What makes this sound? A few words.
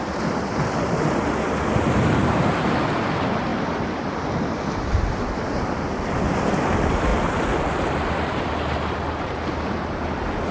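ocean waves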